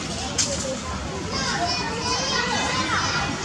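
Macaques screeching: a run of high, wavering, overlapping squeals starting about one and a half seconds in, over a background of outdoor noise.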